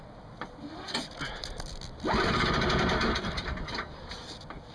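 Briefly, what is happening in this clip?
Craftsman 5 hp two-stroke snowblower engine being pull-started.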